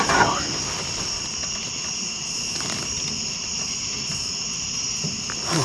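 Summer night insect chorus: a steady, high-pitched trilling drone at a couple of pitches, with a brief scuffing noise just after the start.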